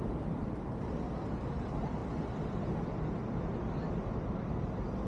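Steady road traffic noise from vehicles crossing the bridge, an even roar with no distinct events.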